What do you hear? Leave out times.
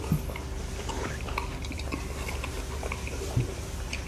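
Close-miked chewing of soft soboro bread with the mouth closed.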